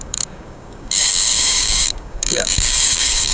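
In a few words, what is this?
fishing reel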